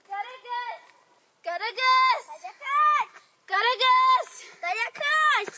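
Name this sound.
human voice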